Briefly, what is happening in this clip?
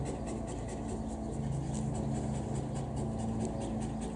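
Dogs play-fighting.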